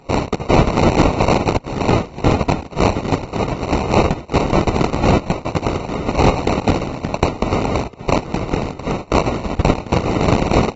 Sound effects > Objects / House appliances
Error TV 5 Noise Crushed
Error, Radio